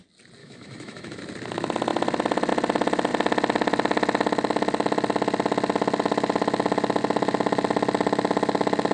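A switch clicks twice, then the small electric motor of a cardboard model rice thresher spins up over about two seconds and runs steadily, turning the wire-toothed threshing drum with a fast, even whir.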